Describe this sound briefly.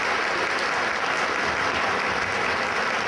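Audience applauding.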